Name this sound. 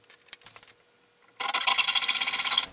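hand saw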